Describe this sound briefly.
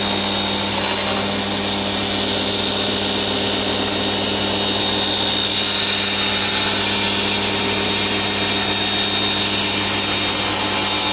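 Table saw motor running steadily while its blade rips a length of timber being fed slowly along the fence.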